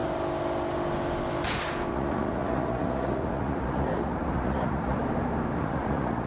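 Eight-cylinder MaK marine diesel main engine being started on compressed air: two sharp hisses of air, one at the start and one about a second in, then the engine catches and runs with a dense, steady machinery rumble.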